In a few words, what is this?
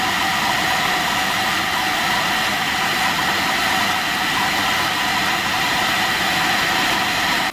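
drill press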